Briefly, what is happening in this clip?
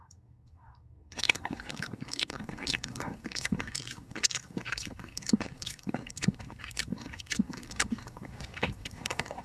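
Kitten chewing and smacking wet cat food close to the microphone.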